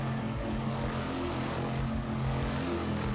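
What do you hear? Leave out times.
Monster truck engine revving hard, loud and near-steady in pitch.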